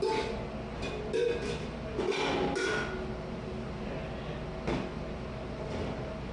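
Dishes and metal kitchenware clattering and clanking, a string of knocks that ring briefly, over a steady mechanical rumble.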